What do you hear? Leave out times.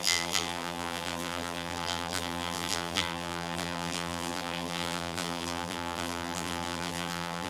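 A steady, even hiss like rain.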